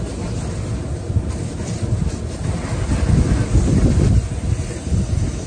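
Water from a hose spraying through a rooftop AC unit's condenser coil, washing it from the inside out, a steady rushing noise that grows louder for a second or so in the middle.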